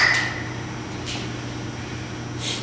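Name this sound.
baseball bat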